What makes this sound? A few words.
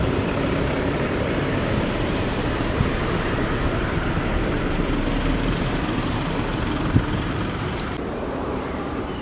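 road traffic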